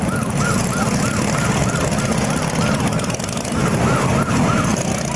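A siren yelping in quick rising-and-falling sweeps, about three a second, over the low running of passing motorcycle engines; the siren stops about four and a half seconds in.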